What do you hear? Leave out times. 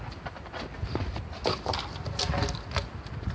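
Dead wood cracking and snapping as a pole is levered between two tree trunks and broken by hand, with several sharp cracks.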